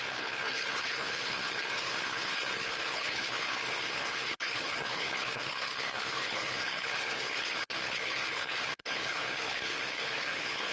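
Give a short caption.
Bosch Freak 18V impact driver hammering steadily under heavy load as it drives a 6-inch by 1/2-inch lag screw into a log round, with a few momentary breaks.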